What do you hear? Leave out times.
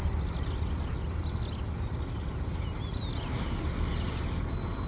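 Heavy dump truck diesel engines running while the trucks tip their beds to dump soil, with a few knocks and short bursts of air hiss.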